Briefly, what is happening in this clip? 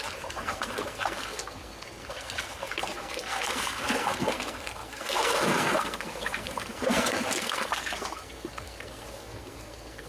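Shallow water splashing and trickling in irregular bursts.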